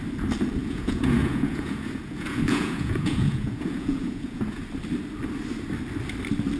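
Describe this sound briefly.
Muffled rustling and bumping of a moving player's gear and footsteps, rubbing close against a worn camera.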